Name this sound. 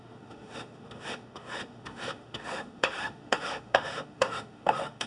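spatula scraping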